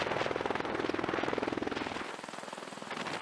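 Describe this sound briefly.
V-22 Osprey tiltrotor hovering in helicopter mode, its rotors beating in a fast, even pulse.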